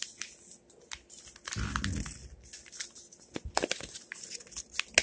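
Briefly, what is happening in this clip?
Sheet of paper crinkling and rustling as it is handled and folded, with many sharp crackles from the creases.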